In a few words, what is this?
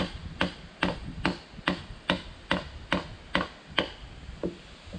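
hammering on wood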